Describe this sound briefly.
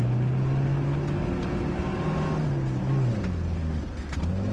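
Suzuki off-roader's engine pulling under load on a trail.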